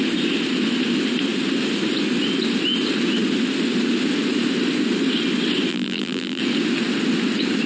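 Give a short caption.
Steady outdoor background hiss with faint, short bird chirps scattered through it in small clusters.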